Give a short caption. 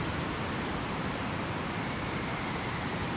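Steady city street ambience.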